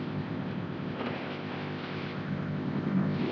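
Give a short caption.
Storm wind and heavy rain: a steady rushing noise that grows gradually louder.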